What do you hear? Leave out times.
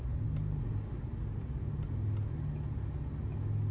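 Straight-piped, catless exhaust of a 2015 Ford Taurus Limited: a steady cruising drone.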